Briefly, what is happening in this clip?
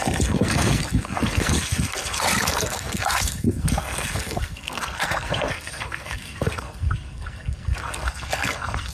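Splashing and sloshing in shallow muddy water as someone moves about and grabs at fish by hand, in irregular bursts of splashes.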